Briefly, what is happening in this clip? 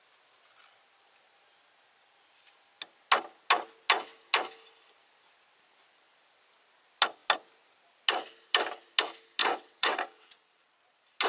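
Bamboo being struck with a hand tool.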